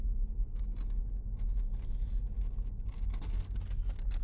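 Road noise inside a moving car's cabin: a steady low rumble, with irregular rustling and crackling over it from about a second in.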